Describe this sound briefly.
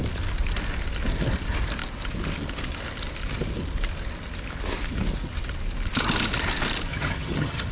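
Riding noise from a bicycle on a paved lane: a steady low rumble of wind on the microphone and tyres on the road surface.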